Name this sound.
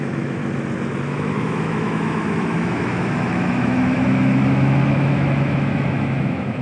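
bus engine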